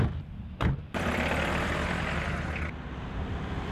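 Car: two sharp knocks in the first second, then a steady rushing noise over a low hum from about a second in.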